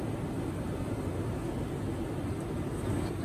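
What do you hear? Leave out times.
Steady cabin noise inside a Boeing 787-9 airliner: an even, low roar with no changes.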